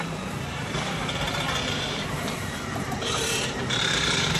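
A vehicle running steadily: a low engine hum over rumbling noise, with a brief hiss a little past the middle.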